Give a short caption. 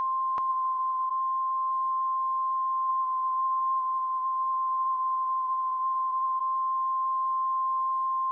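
Videotape reference test tone that goes with color bars: one steady, unbroken pitch held at a constant level.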